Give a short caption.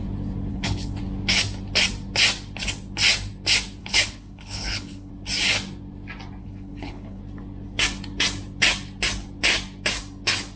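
Japanese kitchen knife slicing through hand-held magazine paper.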